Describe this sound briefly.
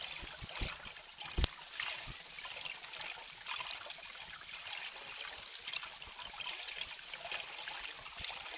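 Underwater water noise picked up by a boat-mounted underwater camera.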